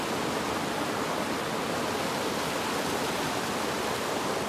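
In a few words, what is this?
stream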